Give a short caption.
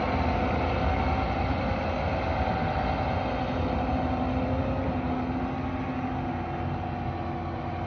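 John Deere 8345RT tracked tractor's six-cylinder diesel engine running steadily as the tractor drives over gravel, its pitch drifting gently up and down with engine speed.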